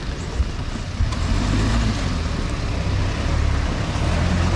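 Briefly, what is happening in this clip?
Toyota Tundra's twin-turbo V6 pulling at low speed as the truck crawls over deep dirt ruts under crawl control at about 3 mph, with tyres working over dirt and small stones. A steady low rumble swells now and then, and there are a few short sharp clicks.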